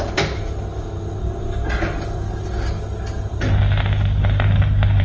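Wurlitzer 1800 jukebox's record-changer mechanism working, with clicks and clunks as it loads a 45 rpm record. About three seconds in, the stylus sets down and the lead-in groove crackles over a low steady hum from the amplifier.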